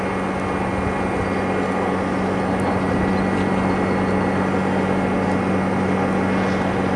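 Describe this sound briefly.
A steady mechanical drone, like a distant engine or machine, under a wash of outdoor noise.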